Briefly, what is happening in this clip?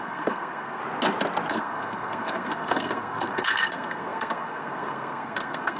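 Scattered plastic clicks and clatters of a toy garbage truck's bin lifter and toy wheelie bins being handled, over steady outdoor background noise.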